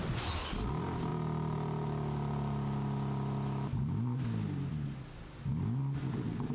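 BMW G80 M3 Competition's S58 twin-turbo straight-six on its stock exhaust, rising in pitch in the first second, then holding a steady raised idle. About four seconds in and again near six seconds it is blipped, each rev rising and falling within about half a second.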